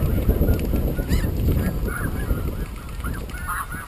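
Chorus of snow goose calls: many short, overlapping honks, with wind rumbling on the microphone underneath.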